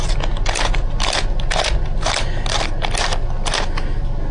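Sharp plastic clicks and snaps, about ten of them at irregular spacing, as a screwdriver pries open the back cover of a Blink Outdoor 4 security camera to reach its battery compartment.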